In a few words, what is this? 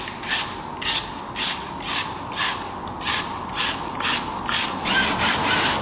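tyre cleaning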